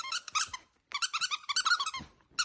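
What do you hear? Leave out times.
Small round plastic dog-toy squeaker squeezed rapidly by hand, giving three quick runs of high squeaks.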